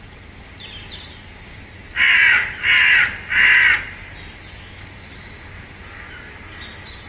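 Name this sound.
crow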